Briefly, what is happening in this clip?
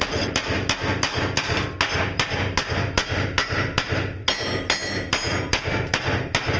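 Hand hammer striking a steel sheet over a steel block, hammering down a bent-over edge.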